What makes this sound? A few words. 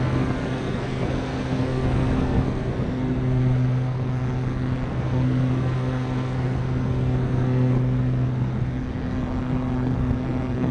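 model airplane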